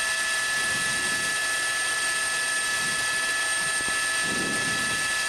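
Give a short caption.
News helicopter cabin noise heard through the reporter's headset microphone: a steady, even hiss with a few faint steady high whines running through it.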